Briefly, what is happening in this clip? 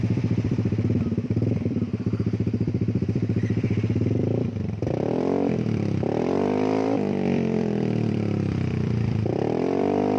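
Yamaha Aerox 155 scooter's single-cylinder four-stroke engine idling through a newly fitted SKR full-stainless racing exhaust with an oval silencer, the throttle blipped again and again.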